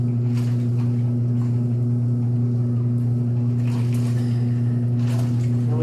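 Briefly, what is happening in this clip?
Steady low hum of an electric motor running, unchanging in pitch and level.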